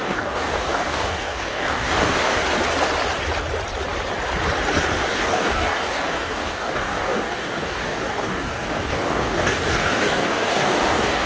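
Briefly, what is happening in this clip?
Sea waves washing against a rocky shore.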